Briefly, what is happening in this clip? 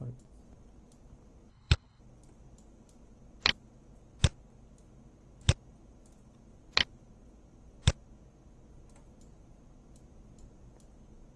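Computer mouse button clicking, about ten single sharp clicks at uneven intervals, with a faint steady high whine underneath.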